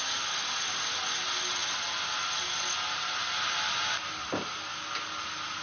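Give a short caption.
Sawmill bandsaw headrig running, its band blade cutting lengthwise through a pine log as the carriage feeds it: a steady high-pitched hiss and whine that grows louder during two long stretches while the blade is in the wood.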